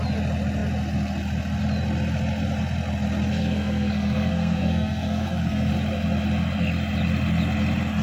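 Sonalika DI-50 RX tractor's diesel engine running steadily under load as it tills a wet, muddy field, a low even drone with no change in pitch.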